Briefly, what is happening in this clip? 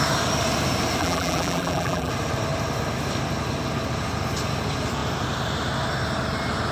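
Heavy diesel engines of the trucks and cranes running steadily.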